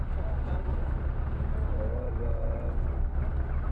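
Outdoor market background: a steady low rumble with faint voices talking in the distance about halfway through.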